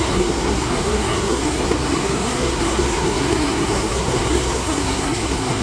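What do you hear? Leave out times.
Steady hiss of escaping steam from a standing BR Standard Class 4 4-6-0 steam locomotive.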